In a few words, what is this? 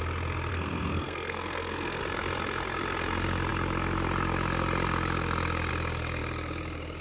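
tractor engine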